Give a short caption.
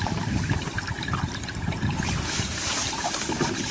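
Water lapping and sloshing irregularly against the hull of a small fishing boat, with scattered faint ticks.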